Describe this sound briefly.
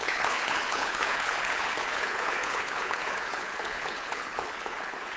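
Audience applauding.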